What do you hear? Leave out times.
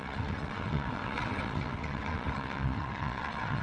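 Burlington Northern diesel locomotives moving slowly at the head of a train, their engines running with a steady low-pitched sound and some wheel-on-rail noise.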